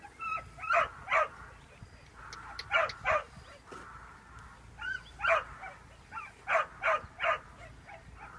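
A dog barking: short, sharp barks in pairs about half a second apart, then a run of three near the end.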